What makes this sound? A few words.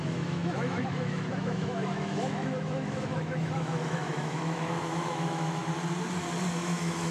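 race car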